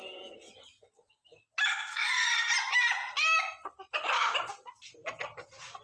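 A crossbred rooster of pelung, bangkok and ketawa chicken stock crowing: one loud call of about two seconds that breaks into a run of short notes at its end, then a shorter call a second later. Softer clucking comes before it.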